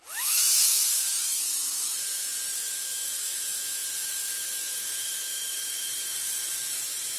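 Shark cordless mini handheld vacuum switched on with a click, its motor spinning up with a rising whine within about a second, then running steadily with a high hiss and a steady whine as it is pushed over scattered rice on a carpet.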